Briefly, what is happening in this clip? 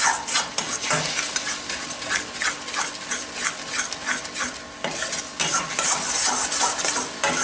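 Beaten eggs sizzling in hot oil in a stainless steel kadai while a steel spatula stirs and scrapes them against the pan, in quick, irregular strokes. The eggs are being scrambled until they set into curds.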